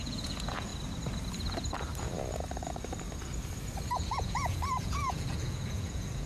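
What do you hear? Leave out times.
Four-week-old Shiba Inu puppies whimpering and yipping as they play-fight, in short squeaks that rise and fall.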